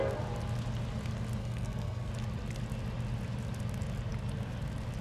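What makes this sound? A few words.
train horn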